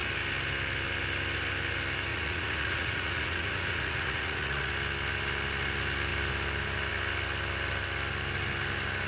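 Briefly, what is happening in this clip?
Parajet V3 paramotor's two-stroke engine and propeller running steadily at power in flight.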